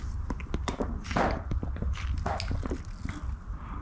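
Footsteps on a concrete floor, with light scattered clicks and rustling.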